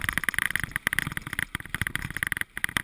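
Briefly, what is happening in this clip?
Mountain bike riding fast down a forest dirt trail: tyres rolling over dirt and leaves, the bike rattling and knocking over bumps, with wind buffeting the microphone.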